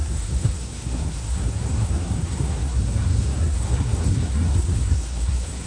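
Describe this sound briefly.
Wind buffeting the microphone outdoors.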